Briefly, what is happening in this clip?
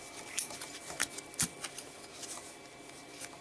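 Zippo lighter drop test: light metallic clicks of the lighter being handled.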